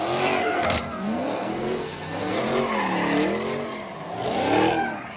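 V8 muscle car engine revving up and down in repeated waves as the car spins donuts, its rear tyres squealing and smoking. A sharp crack sounds about a second in.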